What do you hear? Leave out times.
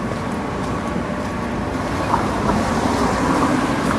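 City street traffic.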